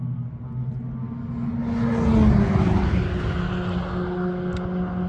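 Race car driving past at speed on the track: its engine note grows to a loudest point about two seconds in and drops in pitch as it goes by, then holds a steady note as it carries on down the straight.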